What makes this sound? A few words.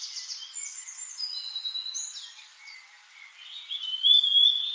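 bird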